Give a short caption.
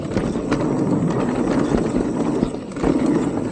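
Electric mountain bike riding a dirt trail: steady tyre and trail noise with frequent sharp knocks and rattles as the bike rolls over bumps.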